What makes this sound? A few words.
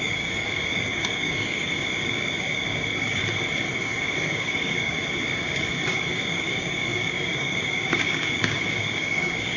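background noise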